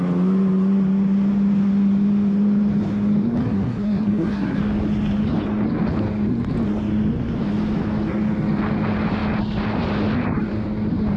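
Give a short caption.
Jet ski engine running at steady high revs at speed over a choppy sea, with water spray and the hull slapping on waves.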